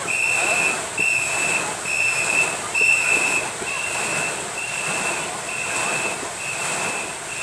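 A crew of boat-race paddlers stroking in unison on a fixed training rig, their paddles churning and splashing the water, with voices shouting. Over it a high whistle sounds in short, evenly spaced blasts, a little more than one a second, setting the stroke rhythm.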